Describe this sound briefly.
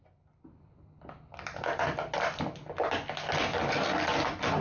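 Thin clear plastic bag crinkling and crackling as it is handled and pulled open by hand.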